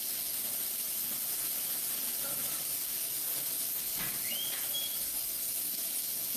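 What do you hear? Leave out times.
A steady high-pitched hiss of kitchen room tone, broken by a few scattered knocks and clicks.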